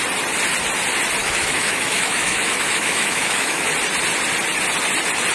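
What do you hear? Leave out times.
Heavy rain falling steadily: a loud, even hiss of raindrops with no break.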